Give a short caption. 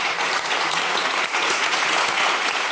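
Audience applauding.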